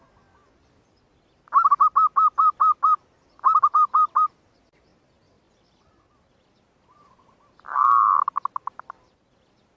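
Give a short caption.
Zebra dove cooing, used as a lure call to draw wild zebra doves to the trap.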